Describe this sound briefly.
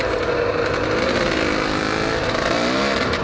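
Dirt bike engine running while riding, its pitch rising and falling with the throttle, with a steady rush of wind noise over the microphone.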